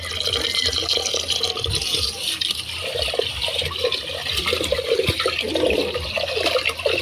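Tap water running into an aluminium pressure-cooker pot of raw rice. From about two and a half seconds in, hands swish and stir the rice in the water to wash it.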